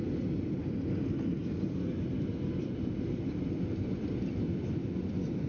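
Steady low rumble of a Boeing 737-900ER's CFM56-7B jet engines and airflow heard inside the cabin by a window seat over the wing, during the descent toward landing.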